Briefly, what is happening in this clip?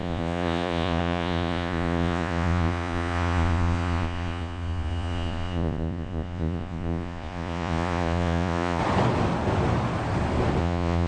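Meitetsu electric trains passing on an elevated railway viaduct: a continuous roar of wheels and traction motors, mixed with road traffic and wind buffeting the microphone.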